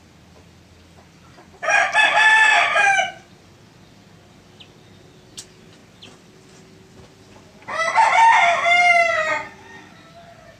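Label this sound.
chicken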